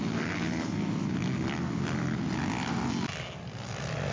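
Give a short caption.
Several trail motorcycles racing on a dirt track, engines revving up and down as the riders accelerate and ease off through corners.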